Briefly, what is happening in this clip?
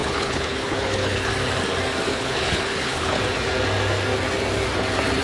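Large-scale garden model train, a diesel locomotive pushing a snowplow through wet snow on icy rails, running steadily: a constant hum with a few held tones over an even hiss.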